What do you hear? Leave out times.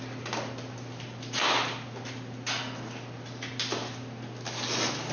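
Plastic packing straps around a cardboard box being cut and pulled free.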